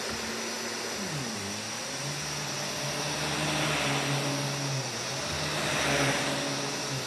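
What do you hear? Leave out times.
Vax Commercial VCU-03C upright bagged vacuum cleaner running while pushed back and forth over carpet.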